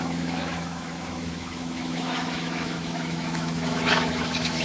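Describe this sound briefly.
Miniature horse's hooves on dirt and leaf litter as it gallops, over a steady low hum.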